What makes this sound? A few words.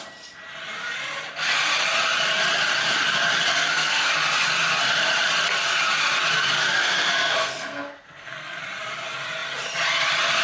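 RC car motor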